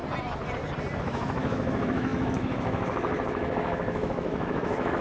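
A steady motor drone with a fast, regular pulsing that builds from about one and a half seconds in, under faint voices.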